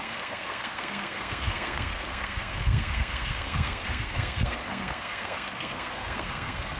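Shallow river water splashing and sloshing as a herd of wildebeest and zebras wades through it, over a steady hiss. Irregular low rumbles come from about one and a half to four and a half seconds in, loudest twice.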